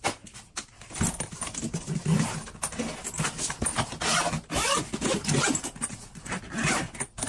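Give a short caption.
Handling of a Tumi Merge fabric carry-on suitcase: zippers being run, rustling and scattered knocks and clicks of the case and its fittings as it is opened, turned and its telescoping handle raised.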